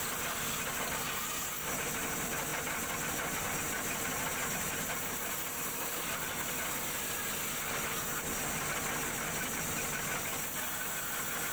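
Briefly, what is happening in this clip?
Large band saw running steadily, its blade cutting through a thick block of wood, with a constant high hiss over the machine's hum.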